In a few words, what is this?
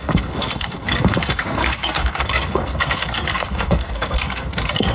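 draft horse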